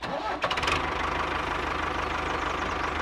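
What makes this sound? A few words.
tractor engine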